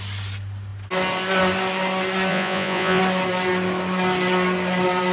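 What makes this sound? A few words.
orbital sander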